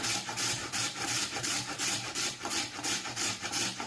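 A raw potato grated on the coarse side of a metal box grater: steady, even rasping strokes, about three a second.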